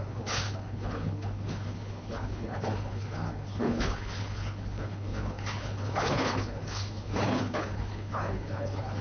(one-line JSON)
{"title": "köln, palmstr. - vietnamese restaurant", "date": "2010-11-30 19:55:00", "description": "small vietnamese restaurant ambience, ventilation hum", "latitude": "50.94", "longitude": "6.94", "altitude": "54", "timezone": "Europe/Berlin"}